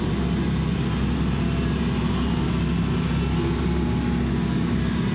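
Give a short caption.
Excavator's diesel engine running steadily under working load, heard from inside the cab as the machine digs and swings its bucket.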